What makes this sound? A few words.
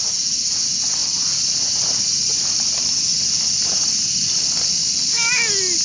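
cat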